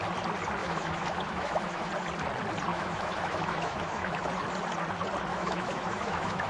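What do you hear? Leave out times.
Steady running-water ambience like a flowing stream, even and unbroken, with low steady tones humming underneath.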